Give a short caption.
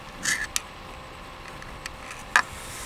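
Handling noise close to the microphone.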